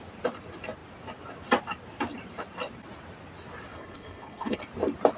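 Close-up eating sounds of someone eating rice by hand: scattered soft clicks and smacks from chewing and lips, and from fingers working rice on a plastic plate, with a quick run of smacks near the end.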